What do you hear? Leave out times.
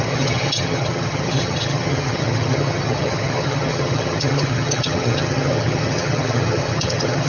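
Steady low machine hum.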